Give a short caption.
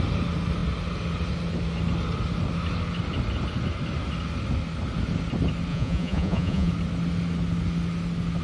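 Tractor engine running steadily as it pulls an implement through a flooded rice paddy.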